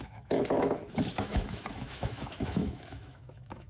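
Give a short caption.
Cardboard boxes being handled and opened on a tabletop: scraping and rubbing of cardboard with frequent knocks and thuds.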